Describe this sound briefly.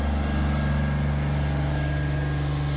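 A heavy diesel engine idling steadily.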